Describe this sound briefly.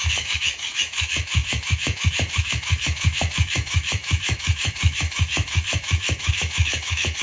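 Motorised flopping-fish toy running: its small motor buzzes and the plush fish's tail flaps against the rug in a rapid, even rhythm.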